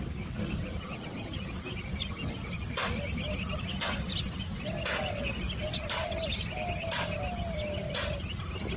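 Wetland ambience of steady insect chirring, with a sharp short call or click repeating about once a second from about two and a half seconds in, and a few short low calls in the middle.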